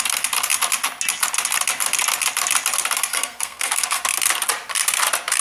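Fast typing on an IBM Model M keyboard: a dense, continuous stream of buckling-spring key clicks.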